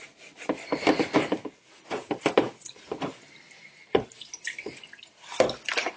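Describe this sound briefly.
Water sloshing, splashing and dripping in a plastic tub as plastic case panels are scrubbed with a cloth in hot soapy water. The sounds come irregularly.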